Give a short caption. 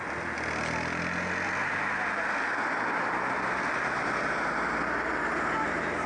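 Motorcycle engines running steadily, with the dense chatter of a crowd over them.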